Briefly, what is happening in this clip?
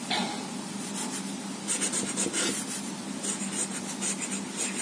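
Stainless steel nib of a Staedtler Initium Metallum fountain pen scratching faintly across Rhodia pad paper as words are written in cursive. It runs as a continuous light scratch, with a few slightly louder strokes.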